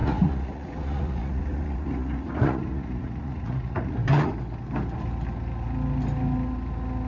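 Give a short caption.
Hydraulic excavator's diesel engine running steadily under working load as it digs and swings. Several loud crashes stand out.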